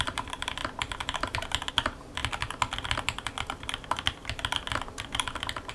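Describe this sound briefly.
Continuous typing on a KBDFans 8X rev2 custom tenkeyless mechanical keyboard with lubed, filmed linear switches (Kailh Pro Burgundy stems in Cherry black housings), Zeal stabilizers and a foam-and-felt-dampened build: a dense run of keystroke clacks with a few brief pauses.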